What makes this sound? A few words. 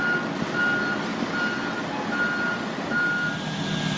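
excavator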